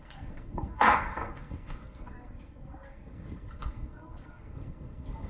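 Small knife scraping and cutting the choke out of an artichoke on a wooden cutting board: quiet scraping with light clicks, and one sharp, loud sound about a second in.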